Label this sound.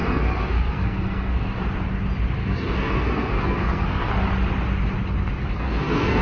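waves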